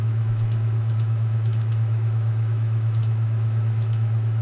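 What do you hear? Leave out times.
Scattered light clicks of a computer mouse, single and in quick pairs, over a steady low electrical hum.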